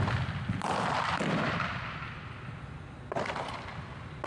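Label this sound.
baseball mitt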